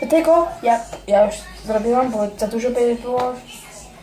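A girl talking; the words are not made out.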